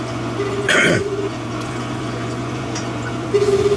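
Japanese telephone ringback tone through a phone's speaker while the call goes unanswered: a low, fast-warbling tone about one second long, heard twice, three seconds apart. About a second in, a brief loud sound falling in pitch cuts across the first ring. A steady low hum runs underneath.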